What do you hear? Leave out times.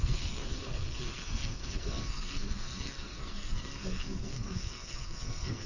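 LEGO micro-motor driving a mini train along plastic track, a steady high whir of the small motor and gears.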